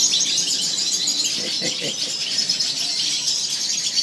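Many small aviary finches chirping and twittering together in a steady, dense chorus of short, high calls.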